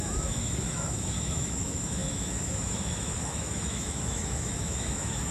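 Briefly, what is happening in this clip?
Evening outdoor ambience: insects trilling steadily in a high pitch over a continuous low rumble, with a few faint bird chirps.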